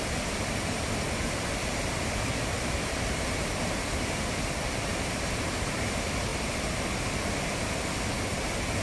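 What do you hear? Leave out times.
A large waterfall in high, muddy flow crashing into a churning pool: a steady, unbroken rush of falling water.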